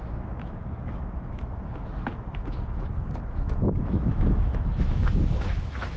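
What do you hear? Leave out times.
Running footsteps crunching on a gravel path, a steady stride of short impacts over a low rumble of wind on the microphone.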